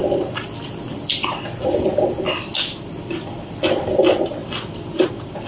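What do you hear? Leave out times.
Close-up eating sounds: chewing with scattered wet mouth clicks and soft smacks as stir-fried instant noodles and trimmings are eaten by hand.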